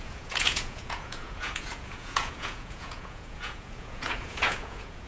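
Scattered light clicks and rustles from a small Sony Handycam camcorder and its accessory cable in a plastic bag being handled.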